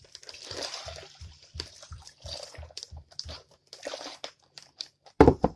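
Plastic freezer bag crinkling as it is handled and opened, then a loud knock just before the end.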